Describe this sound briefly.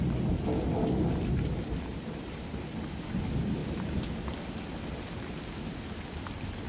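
Steady rain pattering onto puddles and wet ground.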